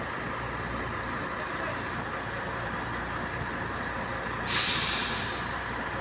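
Diesel engine of a brand-new Sany tractor head running as the truck creeps forward. About two-thirds of the way through, a sudden loud hiss of released air sounds and fades over about a second, typical of the air brakes being set as it stops.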